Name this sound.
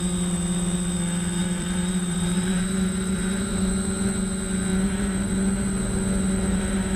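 quadcopter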